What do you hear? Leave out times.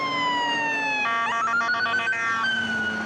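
Fire-rescue vehicle sirens sounding a wail, the pitch sweeping slowly down and up over and over.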